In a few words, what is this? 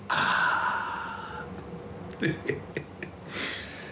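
breathing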